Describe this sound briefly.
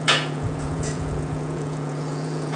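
Onions and rice sizzling quietly in a pot over the steady hum of an induction cooktop.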